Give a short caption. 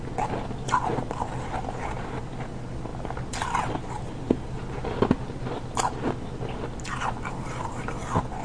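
Close-miked biting and chewing of chunks of ice: a person crunching through hard ice in many short, irregular crunches.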